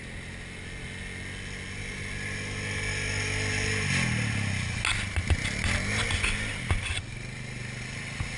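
Honda sport ATV's engine running steadily and growing louder as the quad comes closer, then changing pitch as it is revved through a turn. Several sharp knocks come in the middle.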